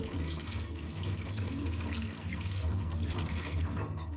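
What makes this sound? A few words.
running water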